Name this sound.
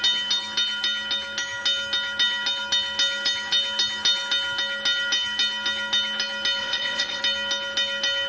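crossing bell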